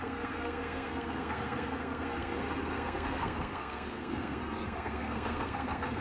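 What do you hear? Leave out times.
Diesel engines of heavy earthmoving machinery running steadily and loud.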